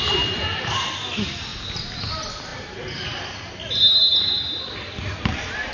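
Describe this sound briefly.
Basketball game in an echoing gym: voices of players and onlookers, ball bounces and shoe noise on the hardwood.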